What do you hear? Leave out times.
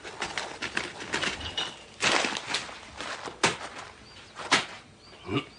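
Paper grocery bags and food packages rustling and crinkling in quick, irregular bursts, with a few louder handling knocks as groceries are unpacked and a hand reaches into a stoneware crock.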